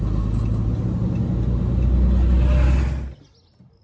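Engine and road rumble heard inside a moving vehicle's cab, a steady low rumble that grows louder about halfway through, then cuts off suddenly a little after three seconds in.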